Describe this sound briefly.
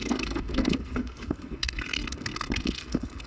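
A spoon clinks and taps irregularly against a ceramic bowl as hard-boiled eggs are mashed and stirred with mayonnaise, making many quick clicks throughout.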